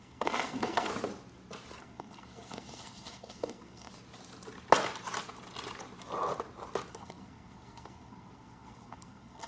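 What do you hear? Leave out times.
Cardboard toy box and its packaging being handled and unpacked by hand.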